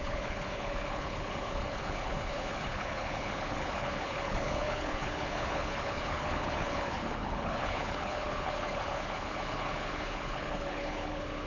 The Glebe, Ottawa, ON, Canada - Walking by a Construction Zone
Recorded with an H5 portable microphone by four cement mixing trucks in a residential are. It was an extremely windy day, so it wasn't optimal conditions for recording.
24 October 2016